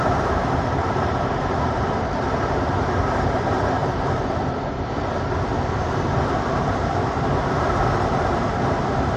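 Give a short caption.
Steady road and engine noise inside the cab of a moving vehicle.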